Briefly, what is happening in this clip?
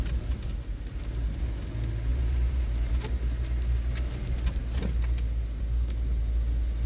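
Range Rover Classic driving slowly over a rutted muddy off-road track, heard from inside the cabin: a steady low engine and drivetrain rumble, with a few short knocks as the body jolts over the ruts.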